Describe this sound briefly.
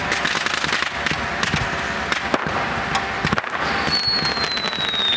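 Pyrotechnic effects on a car: dense crackling of bursting sparks over a steady hiss.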